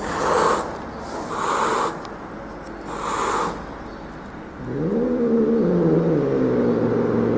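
Angry domestic cat hissing three times, about a second apart, then, from about four and a half seconds in, a long low growl that rises in pitch and then holds steady.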